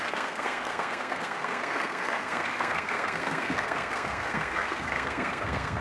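A large studio audience applauding steadily.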